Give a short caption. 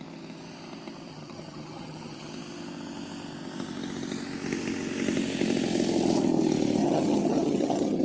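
DLE 55cc single-cylinder two-stroke gas engine of a giant-scale RC aerobatic plane in flight, its pitch rising and falling as the plane manoeuvres and passes.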